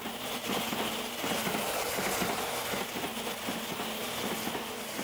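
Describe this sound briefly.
JR East E353 series limited express electric train running past at speed.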